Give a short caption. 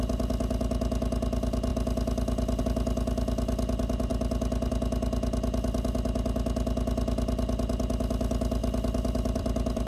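Loud pump running continuously, recorded with the microphone inside its enclosure: a steady hum with a strong low drone and several constant overtones.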